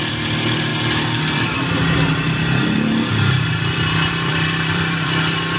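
Four-stroke backpack power sprayer engine running steadily, its note wavering and shifting briefly about one and a half seconds in before settling again.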